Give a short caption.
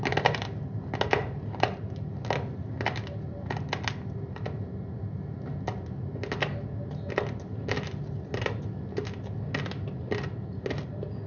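Uncooked basmati rice grains being crunched between the teeth.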